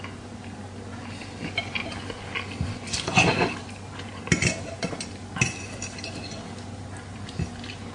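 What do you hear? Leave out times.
Cutlery clinking against a plate as food is eaten: a few scattered clinks.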